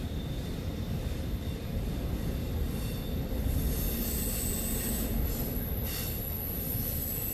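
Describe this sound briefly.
Norfolk Southern double-stack intermodal container cars rolling around a curve: a steady low rumble of wheels on rail, with high-pitched wheel squeal from the bend coming and going.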